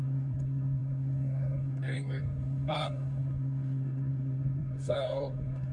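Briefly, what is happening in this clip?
Steady low engine and road drone heard inside a vehicle's cab.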